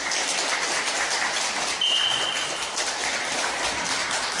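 Spectators clapping, a dense patter of many hands. About two seconds in comes a short, shrill whistle blast.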